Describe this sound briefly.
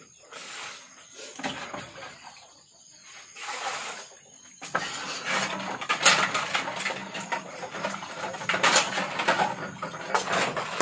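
Dishes being washed by hand in a basin: water sloshing and splashing, with pots and plates knocking and clinking.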